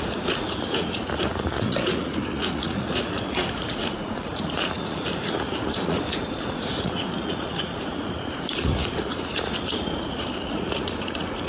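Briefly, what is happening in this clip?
Close-up eating sounds: a person chewing.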